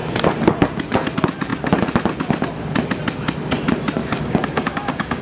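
Several paintball markers firing rapid, overlapping strings of shots, many sharp pops a second.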